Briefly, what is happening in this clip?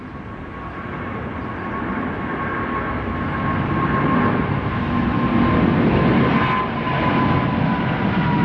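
Twin-engine jet airliner's engines at takeoff power as it climbs out and passes.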